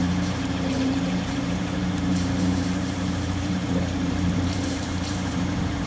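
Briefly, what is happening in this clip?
Cessna Caravan single-engine turboprop droning overhead, a steady low propeller hum.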